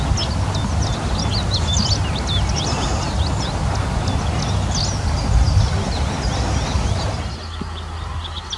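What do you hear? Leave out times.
Outdoor ambience of many birds calling in short, high chirps over a low rumble.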